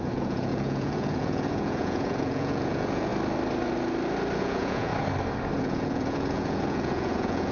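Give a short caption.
A classic VW Beetle's air-cooled flat-four engine running as the car drives along, heard from inside the cabin with road and wind noise.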